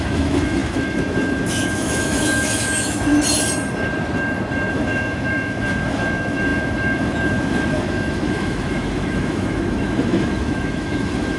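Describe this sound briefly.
Freight train of autorack cars rolling past.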